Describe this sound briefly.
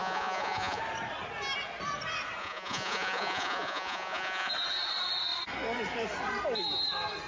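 Basketball bouncing on a hardwood gym floor during a game, with spectators talking and calling out around the microphone.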